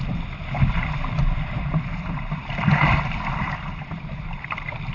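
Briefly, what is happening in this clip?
Wind buffeting the microphone over the steady rush of water along a sailing kayak's hull as it moves through chop.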